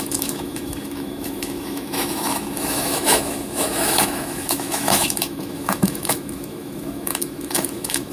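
Box cutter slicing through packing tape on a cardboard parcel, with irregular sharp crackles and snaps of the tape and rustling of the wrapping.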